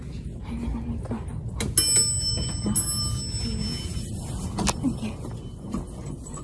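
Two bright metallic clinks that ring on briefly, about one and a half seconds in and again a second later, with a sharp click near the end, over a low steady rumble.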